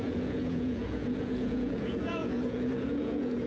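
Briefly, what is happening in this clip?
Race car engines at a drag strip start line, running steadily with a deep rumble.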